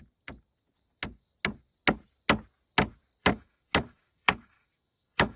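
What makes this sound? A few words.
wood strikes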